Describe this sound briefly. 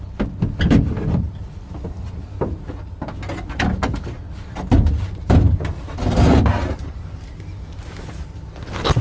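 Engine cover panels in a Renault Goelette truck cab being lifted out and handled: a string of knocks and clunks with some scraping.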